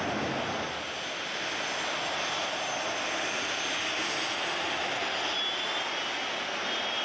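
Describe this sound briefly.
Rolls-Royce Nimbus gas turbine in a Mini Cooper running loudly with a steady rushing whine.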